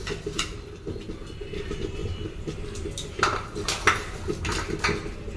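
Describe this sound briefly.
Ghee heating in a small iron pan on a gas burner, giving scattered small pops and crackles over a steady low hum.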